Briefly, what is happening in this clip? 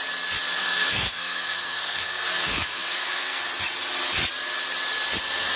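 Circular saw cutting through a 50 mm AAC (autoclaved aerated concrete) panel: a steady motor whine over a gritty cutting noise.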